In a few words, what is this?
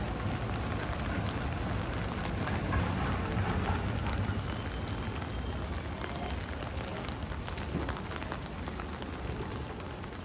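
rain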